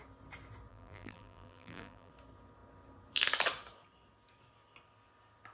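A few light clicks of a screw-top jar of acrylic nail powder being handled and opened, then a loud, crinkly half-second rip about three and a half seconds in as the printed seal is peeled off the jar's mouth.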